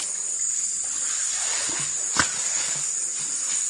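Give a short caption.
Steady high-pitched chorus of insects, crickets or cicadas, droning on without a break.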